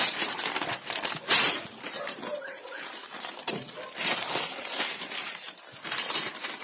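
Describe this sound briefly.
Newspaper masking paper and blue masking tape being pulled off a van's freshly painted panels by hand, crackling and tearing.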